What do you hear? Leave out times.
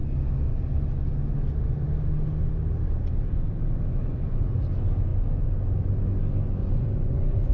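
Steady low rumble of a car driving on an unpaved road, heard from inside the cabin: engine and tyre noise, with a few faint ticks.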